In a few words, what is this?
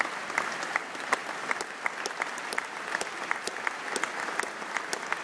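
crowd applause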